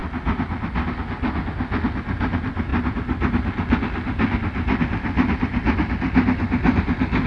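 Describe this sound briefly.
Steam-hauled train running on the rails: a steady, dense rumble that grows gradually louder.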